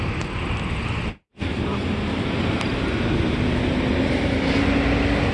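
Steady traffic noise from a road, with a faint low drone rising slightly in pitch through the second half. The sound drops out completely for a moment about a second in.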